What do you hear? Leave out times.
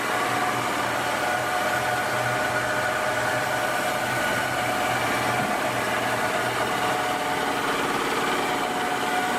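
Hockmeyer immersion mill running, its 10 HP explosion-proof motor driving the bead-filled milling head.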